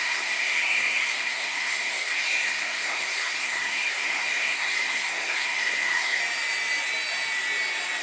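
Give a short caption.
Jet engines of a parked Boeing 757 whining steadily over a hiss, heard through terminal glass.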